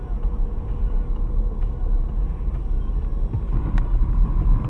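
Car driving in traffic heard from inside the cabin: steady low engine and road rumble with a faint hum. A small click about four seconds in.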